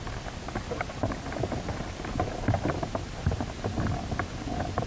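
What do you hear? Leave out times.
Underwater sound through a camera's waterproof housing: a low muffled rumble with scattered faint clicks and taps at an irregular pace, as American signal crayfish move about on a plastic basket trap.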